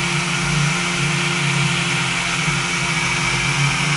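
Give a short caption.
A steady low mechanical hum, engine-like, with a faint hiss above it and no sudden sounds.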